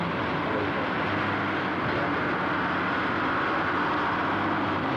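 Heavy construction machinery running: a steady, unbroken engine drone.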